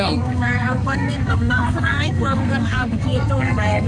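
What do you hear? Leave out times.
A woman talking into microphones held up close, over a steady low rumble.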